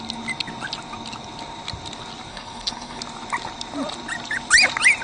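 Puppies lapping milk from a steel bowl, small wet clicks and slurps. Near the end a puppy gives a few high-pitched whimpering yelps, each rising and falling.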